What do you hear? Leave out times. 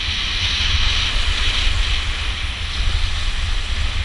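Wind buffeting the microphone on a downhill ski run, over the hiss of skis sliding on snow that swells and fades again and again.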